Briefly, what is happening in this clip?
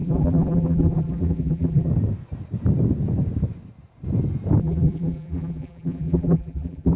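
Gusty wind buffeting the microphone, a low rumbling noise that surges and drops in irregular gusts with brief lulls.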